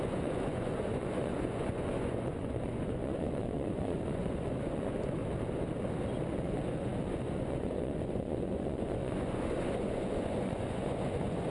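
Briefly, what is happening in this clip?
Steady, loud wind rush over the microphone of a camera mounted on a hang glider's wing in flight, a dense low roar with no breaks.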